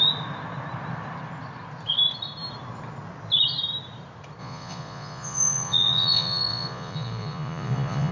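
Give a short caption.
Wild birds chirping and singing.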